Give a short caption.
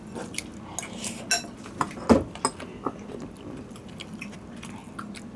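Metal spoon clinking and scraping against a glass bowl while scooping fried rice. The taps are irregular.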